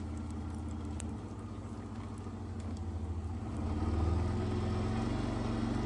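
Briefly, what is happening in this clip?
A 4x4 SUV's engine idling with a few light clicks.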